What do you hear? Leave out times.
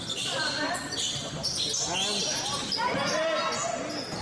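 Basketball game sounds in a large sports hall: the ball bouncing on the court among scattered knocks, with shouting voices of players and spectators several times, all carrying the hall's echo.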